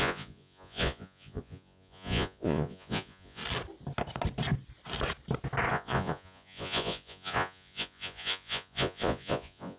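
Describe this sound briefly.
Chef's knife slicing raw carrots on a bamboo cutting board.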